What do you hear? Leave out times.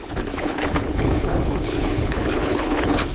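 Wind buffeting the microphone over the rumble of mountain-bike tyres rolling on a dirt trail, with scattered clicks and rattles from the bike over bumps.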